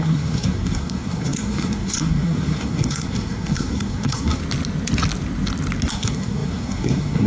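Silicone spatula cutting into a soft baked cassava cake in an aluminium foil pan, with scattered sharp clicks and crinkles from the spatula and the foil pan.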